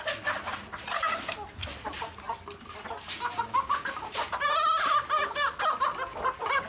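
A flock of young native chickens calling, many short overlapping calls, busiest about three and a half to five and a half seconds in.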